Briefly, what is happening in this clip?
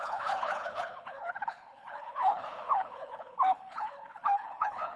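A flock of eight-month-old turkeys, mostly hens, calling together.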